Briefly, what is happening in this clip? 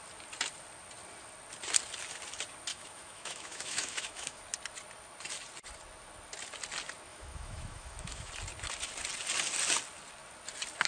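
Dry sticks and twigs being picked from a pile and laid over a tinder bundle in a fire pit: irregular snaps, clicks and light clatter of wood on wood, over a steady high-pitched tone.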